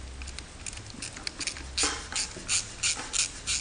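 Small hand ratchet clicking in quick repeated strokes, about three a second from about halfway through, as it tightens the bolts of a piercing line tap valve clamped on a copper refrigerant line. Before that there are a few faint ticks.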